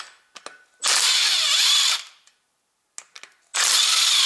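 Electric power driver spinning loose a 10 mm camshaft bearing cap bolt on a Toyota 2ZZ-GE cylinder head through a long socket extension. It runs in two bursts of about a second each, its pitch dipping and recovering as the load on the bolt changes, with small clicks between them.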